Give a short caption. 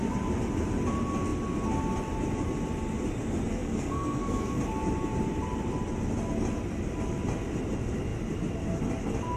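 Electric commuter train, an ex-JR 205 series set, rolling past on the station tracks.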